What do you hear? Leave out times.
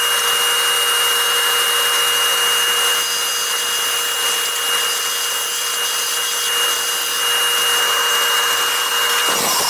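Benchtop mini wood lathe running while a gouge cuts a spinning wooden blank round: a loud, steady rush of cutting noise with a constant high whine.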